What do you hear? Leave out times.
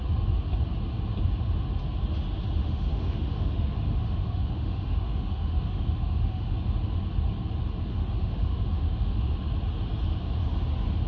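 Steady low rumble of street traffic and an idling vehicle engine, unchanging throughout.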